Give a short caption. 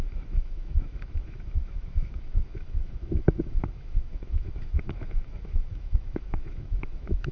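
Mountain bike rolling along a cracked concrete road: a low rumble with irregular thumps and sharp clicks and rattles as the bike and camera jolt over the surface.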